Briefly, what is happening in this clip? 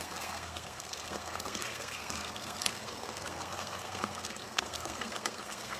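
Steady pouring, trickling water, with a few sharp clicks or knocks scattered through it.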